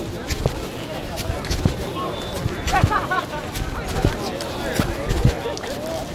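Irregular muffled knocks and rubbing from a phone being handled with its lens and microphone covered, about six knocks at uneven intervals, the loudest near the end, over a murmur of distant voices.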